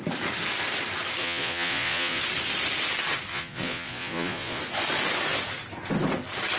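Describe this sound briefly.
A clear plastic sleeve crinkling as it is pulled off a boxed action figure and balled up in the hands.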